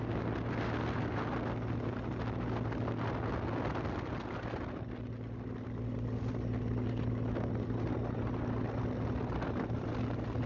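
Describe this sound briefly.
Fishing boat's inboard engine running steadily, a constant low drone over a rush of water and wind noise.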